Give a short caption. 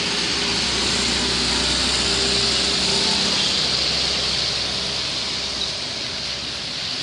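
Steady hiss of heavy rain and tyre spray on a wet road, with motor scooters and other vehicles passing, their engines swelling and fading.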